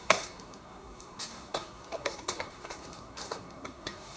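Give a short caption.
Kitchen handling noises at a counter: scattered knocks and clicks of small containers and utensils being picked up and worked by hand.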